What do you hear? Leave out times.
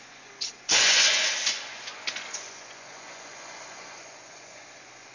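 Automatic hydraulic press line.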